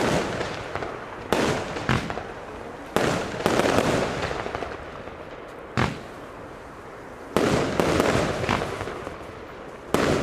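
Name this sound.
fireworks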